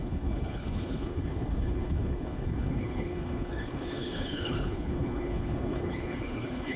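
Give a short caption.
Shinano Railway 115-series electric train pulling slowly into the station, its wheels and brakes squealing in high tones several times over the train's steady rumble.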